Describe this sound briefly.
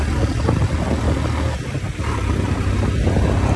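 Road traffic: a steady low vehicle rumble.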